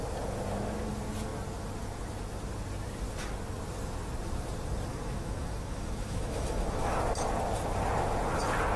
wind gushing through a narrow gap of a sliding door. metal sheet balcony wall bends in the wind. wooden wind chime on the neighbor's balcony. (roland r-07)